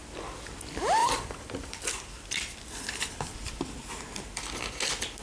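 Cardboard eyeshadow palettes and a plastic-wrapped palette being handled and stacked against a cardboard box: soft rustling and sliding with a few light taps, and a brief rising squeak about half a second in.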